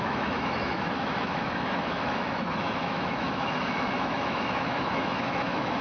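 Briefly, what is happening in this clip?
Tank cars of a freight oil train rolling past close by: steady noise of steel wheels running on the rails.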